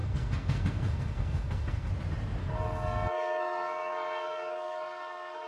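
Train rumbling and clattering along the rails, then a long steady train horn blast that starts about two seconds in, as the rumble cuts off abruptly.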